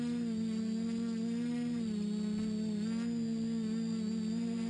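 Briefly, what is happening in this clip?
Quadcopter's electric motors and propellers humming loudly, heard up close through the onboard GoPro, with several rotor tones wavering up and down in pitch as the motor speeds keep shifting in flight, over a thin high motor whine.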